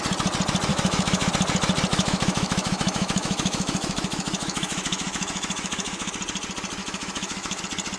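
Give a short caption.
Briggs and Stratton 12 hp engine converted to run on steam, running with a rapid, even chuffing of its exhaust.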